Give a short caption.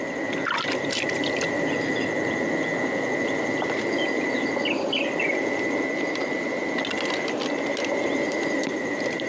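Pearls clicking and tapping as they are picked out of an opened freshwater mussel and dropped among other pearls in a shell.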